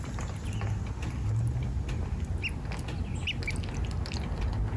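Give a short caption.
Ducklings pecking and paddling in a shallow plastic dish of water, making scattered small taps and dabbling sounds.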